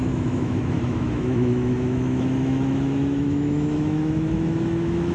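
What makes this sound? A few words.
motorcycle engine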